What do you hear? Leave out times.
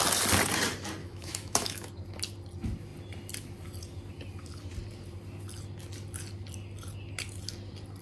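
Close-up chewing and crunching of crispy KFC fried food (a chicken burger and fries).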